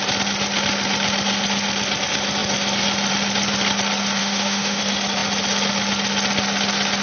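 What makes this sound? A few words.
belt sander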